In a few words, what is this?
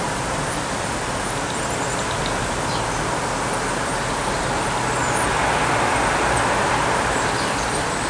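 small plane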